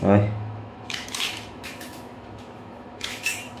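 Hand-held self-adjusting automatic wire stripper being worked: two short metallic clacks of its spring-loaded jaws and handles, about a second in and again near the end.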